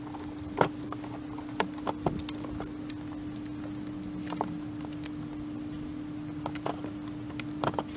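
Scattered light clicks and taps of hands and tools working on the engine's accessory drive while the auxiliary belt is fitted, over a steady faint hum.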